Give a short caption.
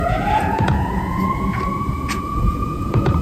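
A faint siren wailing.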